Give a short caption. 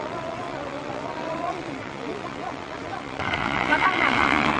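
Several women's voices talking and calling out together.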